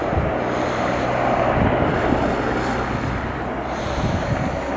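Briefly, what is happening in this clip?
Helicopter in flight, its rotor beating and engine running steadily.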